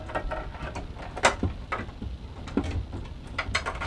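Computer cables and their plastic connectors being handled and pushed through a PC case: scattered light clicks and rustling, with a sharper click about one and a half seconds in and a few quick clicks near the end.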